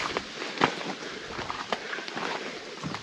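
Footsteps on a rough rock path: irregular taps and scuffs of feet on stone steps, a few a second.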